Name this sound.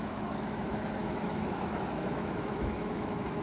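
vehicle engine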